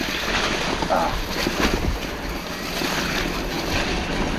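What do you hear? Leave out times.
Wind rushing over the microphone while a mountain bike is ridden along a trail, with frequent knocks and rattles from the bike over rough ground.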